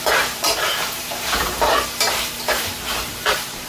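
Metal spoon stirring and scraping bora (yardlong beans) frying in an aluminium pot, about two scrapes a second over the sizzle of the frying.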